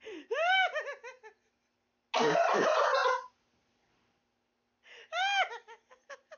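Two people laughing hard: a run of high, rising-and-falling laugh calls, a loud rough burst about two seconds in, then one more call and short quiet giggles near the end.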